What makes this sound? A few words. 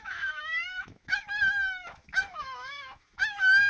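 puppy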